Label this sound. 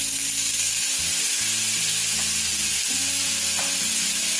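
frying steak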